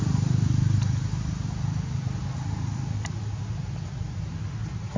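A low, steady engine hum, loudest in the first second and slowly fading away, with a few faint sharp clicks over it.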